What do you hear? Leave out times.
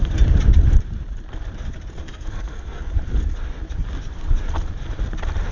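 2012 Kona Blast mountain bike riding down a rough dirt trail: a low rumble with rattling clicks and knocks from the bike over the ground.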